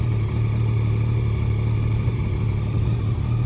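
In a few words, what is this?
motorcycle engine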